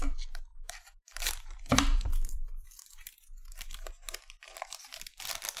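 Shiny trading-card pack wrapper being crinkled and torn open by hand, in an irregular run of crackling tears.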